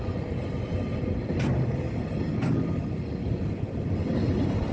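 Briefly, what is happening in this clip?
Bowmans Rail freight train's wagons rolling past at speed: a steady rumble of steel wheels on the rails, with a few sharp clacks spread through it.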